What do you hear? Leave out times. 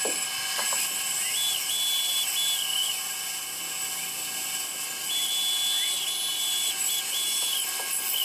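Bench-top band saw running and cutting through a thick glued-up block of cedar and white pine, a steady high-pitched whir with a higher note that comes and goes as the blade works the curved cut.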